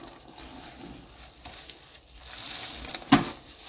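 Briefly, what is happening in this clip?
A sponge being squeezed and worked through thick foamy paste in a sink basin: wet crackling and squelching with a few sharper pops.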